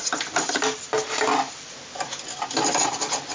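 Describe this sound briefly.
Plastic case fan frame clicking and scraping against the metal fins of a tower CPU heatsink as it is handled into place: irregular short clicks and rubs.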